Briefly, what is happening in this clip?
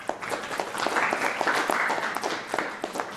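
Audience applauding.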